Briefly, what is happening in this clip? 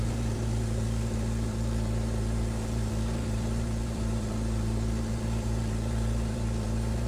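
Škoda 440 Spartak's four-cylinder engine running under way, heard from inside the cabin.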